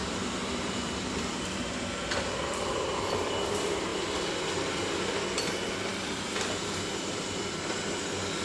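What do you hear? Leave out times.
Robot vacuum running with a steady whirring hum, with a few sharp clicks and knocks now and then.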